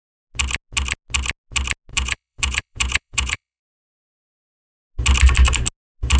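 Computer keyboard keystrokes: eight single key taps at an even pace, then after a pause three quick flurries of keys.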